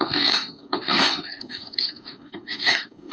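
Forged tomahawk blade whittling a 2x4, each short stroke scraping off a long wood shaving. The strokes come a little faster than one a second.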